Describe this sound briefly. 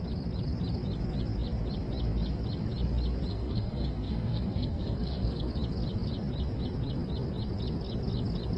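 Insects chirping.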